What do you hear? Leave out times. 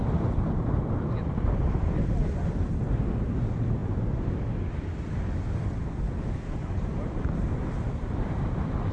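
Steady wind buffeting the microphone and seas rushing along the hull of a sailing yacht under way in a strong wind and lumpy swell.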